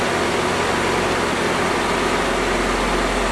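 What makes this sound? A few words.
car engine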